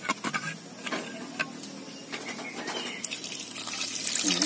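A few light clicks as a glass bottle is handled over a clay pot, then liquid poured from the bottle splashing onto the fish and vegetables, growing louder near the end.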